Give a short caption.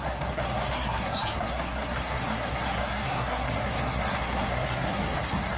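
Shantui DH17C2 bulldozer's diesel engine running steadily under load, with a fast even clatter like the tracks.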